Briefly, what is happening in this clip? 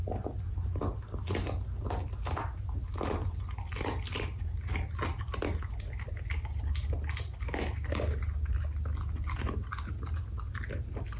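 A dog chewing a rawhide bone: irregular crunches and cracks as it gnaws.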